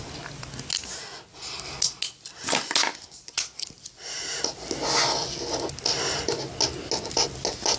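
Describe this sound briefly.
Felt-tip marker drawing on paper: a run of quick, irregular scratchy strokes.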